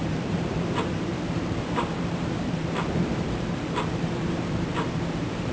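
Steady hiss and faint hum with a soft tick about once a second.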